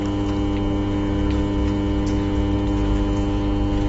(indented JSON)
{
  "title": "Švabiceva ulica, Ljubljana - hum of transformer station",
  "date": "2012-11-05 22:55:00",
  "description": "electric hum of transformer at a parking deck, dripping water",
  "latitude": "46.04",
  "longitude": "14.50",
  "altitude": "297",
  "timezone": "Europe/Ljubljana"
}